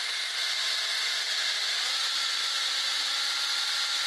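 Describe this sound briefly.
Electric drill running steadily at speed, spinning a part chucked in it, while a hand tool rubs against the turning part to cut it at a marked spot.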